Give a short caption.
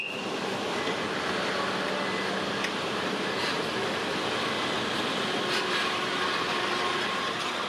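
Shinkansen cars rolling slowly along factory track, a steady rumble and rattle of steel wheels on rails.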